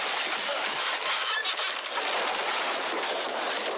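Film soundtrack: the blast from a giant speaker being overdriven, a steady, loud rush of noise with objects clattering as they are blown across a room.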